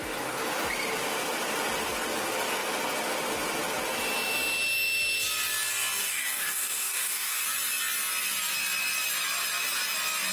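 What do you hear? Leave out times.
A drill press bit cutting and countersinking holes in a wooden bar.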